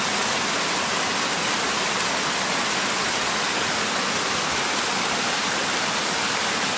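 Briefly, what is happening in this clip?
Mountain valley stream with water rushing steadily: a loud, even hiss that holds without change.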